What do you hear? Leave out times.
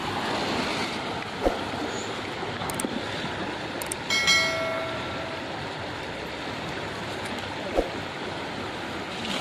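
Fast, shallow river water rushing steadily.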